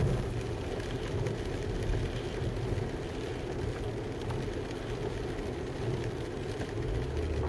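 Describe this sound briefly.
Car driving on a wet road, heard from inside the cabin: a steady engine and road drone with tyre hiss.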